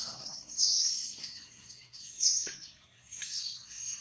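Birds chirping in the background: bursts of high chirps, the loudest about a second in and again about two and a half seconds in, with fainter ones after.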